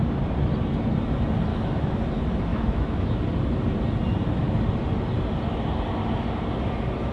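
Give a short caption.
Jet airliner engines running at high power during a takeoff roll and climb-out.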